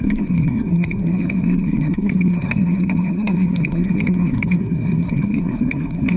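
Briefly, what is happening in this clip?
Dryland dog rig rolling fast over wet sand: a steady low rumble with a constant light rattling, heard through a camera mounted on the rig.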